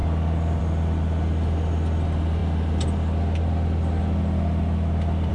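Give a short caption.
Reform Mounty slope tractor's engine running steadily under load inside the closed cab, driving a front-mounted SIP Opticut 260 mower through grass.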